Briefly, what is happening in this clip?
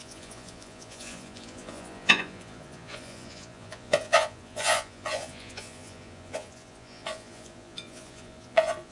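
Wooden chopsticks scraping and tapping against a frying pan and a ceramic plate as a stir-fry is served out, giving many sharp clinks, some with a short ring.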